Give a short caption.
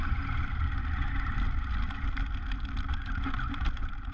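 Onboard sound of an RC car driving over gravel: a steady motor whine that rises in pitch several times as it speeds up, over a heavy rumble from the tyres and chassis vibration.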